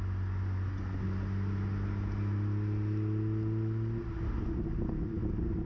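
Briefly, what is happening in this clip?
BMW M2 Competition's S55 twin-turbo inline-six heard at the tailpipes of its stock exhaust while driving. A steady drone.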